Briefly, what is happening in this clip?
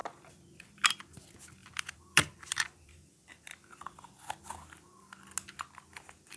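Hard plastic toy ice cream pieces being handled: irregular clicks and taps as the scoop balls, cones and a plastic ice cream scoop are picked up, knocked together and fitted into place.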